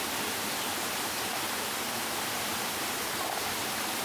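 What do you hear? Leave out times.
Steady rushing water noise, with a few faint clicks over it.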